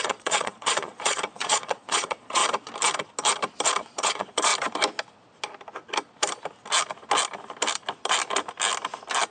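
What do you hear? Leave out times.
Hand ratchet wrench clicking rapidly as its socket backs out the bolts holding an engine cover. It comes in three long spells of clicking.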